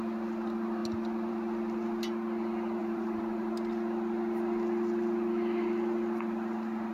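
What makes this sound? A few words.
ratchet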